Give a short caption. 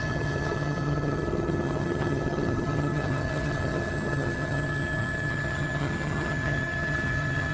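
Eurocopter AS350 B3 helicopter in cruise flight, heard from inside the cabin: a steady turbine whine made of several high tones over the rapid low chop of the main rotor.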